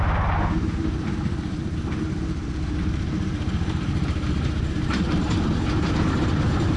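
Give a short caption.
Small miniature-railway locomotive engine running steadily as it hauls a passenger train.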